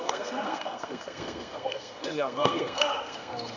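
Futsal ball kicked and bouncing on a hard court floor, a series of short knocks, under background chatter of players' voices.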